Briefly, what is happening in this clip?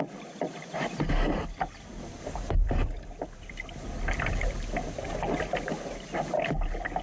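Kayak paddle strokes in calm water.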